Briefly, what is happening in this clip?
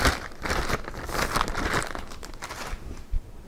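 Crinkly packaging being handled.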